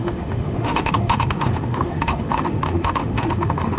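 Quick, irregular clicks and taps of hard plastic toy car parts being handled and fastened by hand, coming thick and fast from about half a second in until near the end.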